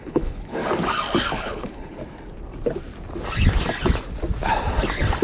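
Fishing reel being cranked to bring up a hooked fish under load, its gears clicking and whirring in uneven spells.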